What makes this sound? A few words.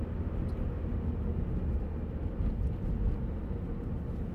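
car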